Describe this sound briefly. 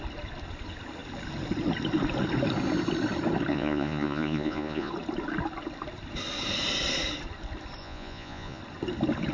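Scuba diver breathing through a regulator, recorded underwater: a short hiss on each inhale.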